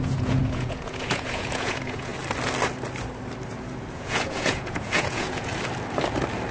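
Clear plastic mulch sheeting crinkling faintly as gloved hands tuck and adjust it under an elastic band, in scattered soft rustles and crackles.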